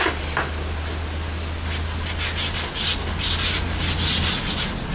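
Pastel rubbed over paper in short, repeated strokes: a faint dry scratching that starts about two seconds in.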